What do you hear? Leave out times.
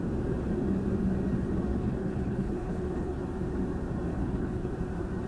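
Freight train of tank cars, covered hoppers and boxcars rolling past a grade crossing, a steady low rumble heard from inside a stopped car.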